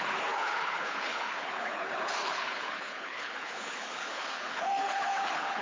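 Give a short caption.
Ice hockey game sounds in an echoing rink: a steady hum of the hall with players' shouts, broken by several sharp bangs of the puck and players hitting the boards and glass.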